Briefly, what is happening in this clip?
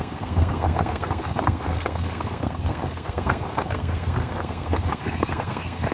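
Long-tail boat's engine droning steadily under way, with wind buffeting the microphone.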